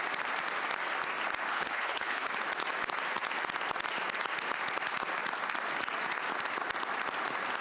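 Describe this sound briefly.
Sustained applause from a standing crowd in a large chamber.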